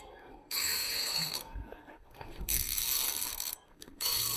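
Spinning reel cranked in quick bursts of about a second, gears whirring, with short pauses between: the rhythm of fast jigging.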